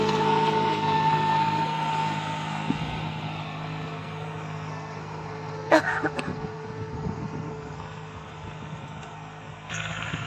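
John Deere 5039D tractor's three-cylinder diesel engine running steadily under load while pulling a 16-disc harrow through the soil, growing fainter as the tractor moves away. A brief sharp call breaks in about five and a half seconds in, and the sound shifts abruptly near the end.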